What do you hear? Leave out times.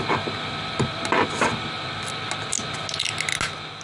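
Thin metal scraper scratching and clicking against a 3D printer's bed as a freshly finished printed cube is pried off.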